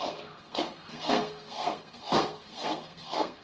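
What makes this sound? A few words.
ladle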